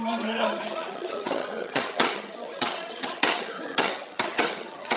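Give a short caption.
Voices shouting across a rugby pitch, one held call among them.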